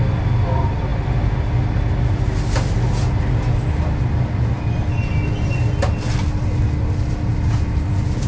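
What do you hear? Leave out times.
Metro train running into an underground station, heard inside the carriage: a steady low rumble with a constant hum, and a few light clicks.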